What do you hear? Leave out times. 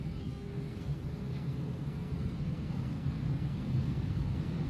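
Airbus A320's twin jet engines spooling up for the takeoff roll, heard inside the cabin.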